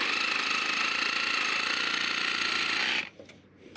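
A handheld power tool running steadily with a high whine for about three seconds, then stopping.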